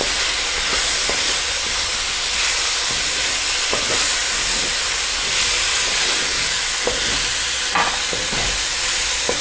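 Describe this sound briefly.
Sliced mushrooms sizzling steadily in a lightly oiled pan as a wooden spoon stirs them, with a few light clicks of the spoon against the pan.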